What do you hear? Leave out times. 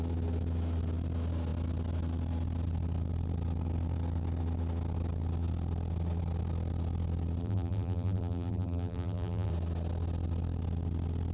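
Aircraft engine drone heard inside the cabin in flight.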